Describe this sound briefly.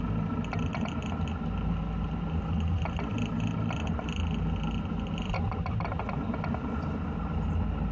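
Boat engine running at a steady speed with a constant low drone, under scattered sharp clicks and knocks.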